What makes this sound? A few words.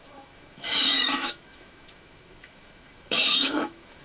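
ladle scraping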